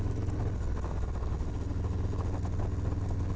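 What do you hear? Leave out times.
Harley-Davidson Softail's V-twin engine running steadily at cruising speed, heard from the rider's seat.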